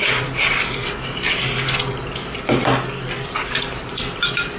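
Disposable chopsticks and plastic tableware clicking and tapping against plastic food containers. There is a louder double knock a little past halfway and a few light ticks near the end.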